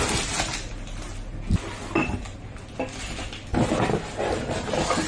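Unboxing a pneumatic rivet gun: crinkling plastic bags and cardboard, with several clinks and knocks as the bagged gun and its metal parts are set down on a glass tabletop.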